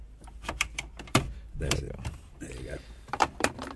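Plastic clicks and knocks from a Land Rover Discovery 2 heater control panel being prised out of the dash with a thin blade, its side retaining clips letting go and the panel shifting in its housing. Sharp clicks come irregularly, the loudest about a third of the way in and another pair past the middle, with scraping and rustling between them.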